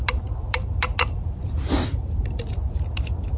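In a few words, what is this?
camping gear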